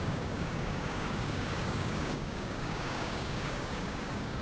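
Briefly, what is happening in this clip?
Steady rush of ocean surf and wind, with a few faint, short high chirps now and then.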